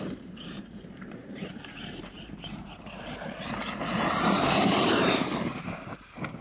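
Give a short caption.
Arma Kraton 6S brushless RC monster truck driving hard over loose dirt and gravel, tyres scrabbling and throwing grit.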